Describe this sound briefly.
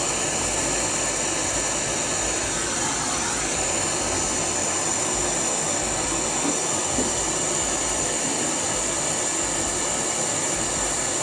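A machine running steadily with a continuous high whine, its pitch sagging and recovering slowly a few times.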